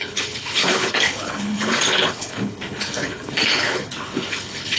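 Metal spoon clinking and scraping against a small steel cup while feeding, in several short sharp clinks; the loudest comes about three and a half seconds in.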